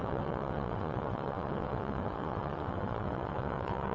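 Triumph Roadster's four-cylinder engine running steadily while the car drives along, heard from a bonnet-mounted camera under steady wind and road noise.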